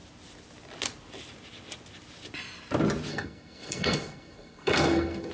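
Vevor hat heat press being clamped shut over a hat: clunks and rattles as the metal upper platen is swung down, then a loud clunk about four and a half seconds in, with a short metallic ring, as the handle locks the press closed.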